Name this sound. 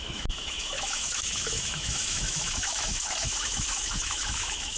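bear in water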